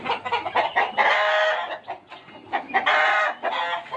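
Chickens of Mongol, Yunnan and Semani breeds calling in their coops: two loud, drawn-out calls, one about a second in and one about three seconds in, with shorter calls between.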